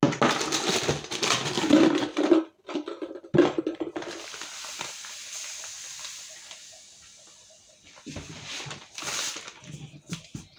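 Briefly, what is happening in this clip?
Granulated sugar poured from a plastic bag into a plastic measuring jug.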